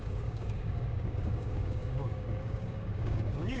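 Steady low drone of a vehicle running, with a faint steady whine through the middle.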